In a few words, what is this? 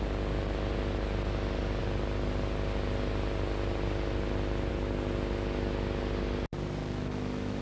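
hum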